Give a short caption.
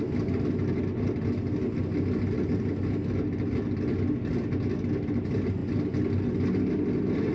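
Loud, steady running of a NASCAR Cup car's V8 engine, held at one even speed with no revving up or down.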